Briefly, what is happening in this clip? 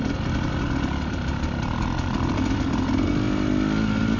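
Dirt bike engines running on an off-road ride, the engine note rising and falling as the throttle is opened and closed.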